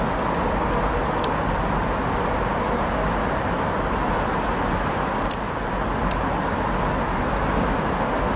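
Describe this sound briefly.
Steady rumble and hiss of railway and traffic background noise, unchanging in level, with a few faint clicks.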